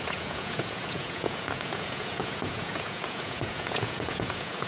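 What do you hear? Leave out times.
Rain falling steadily.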